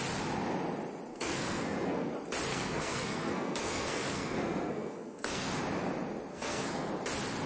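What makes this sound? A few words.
firecrackers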